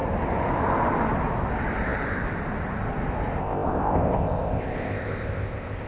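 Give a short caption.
Ww-class steam tank locomotive hauling a train along a distant line.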